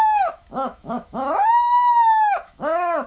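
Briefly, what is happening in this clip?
A puppy howling.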